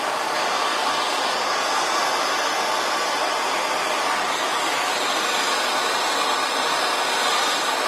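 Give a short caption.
Handheld soldering torch burning with a steady hiss, heating a copper pipe joint while solder is run into it.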